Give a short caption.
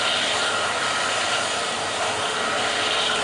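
Airbus A320neo's jet engines running at taxi idle as the airliner rolls slowly: a steady whine over an even rush of noise.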